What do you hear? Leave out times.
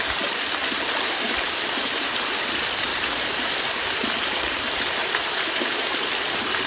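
Small waterfall: thin strands of water falling off a rock ledge and trickling and splashing over stones below, a steady even rush of water.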